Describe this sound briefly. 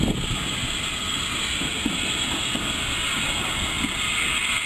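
Railway goods wagons rolling slowly past on the track: a steady rumble and hiss of wheels on rail.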